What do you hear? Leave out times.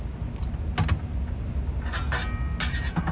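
Handling noise from plastic tubing and fittings on a Steritest canister: scattered light clicks and rustling.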